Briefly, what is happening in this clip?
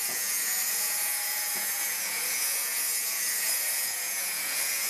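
Miter saw running and cutting through a thick glued-up strip board.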